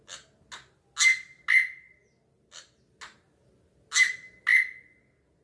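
A drongo singing a short repeated phrase: two softer sharp notes, then two loud notes that ring on for a moment. The phrase comes twice.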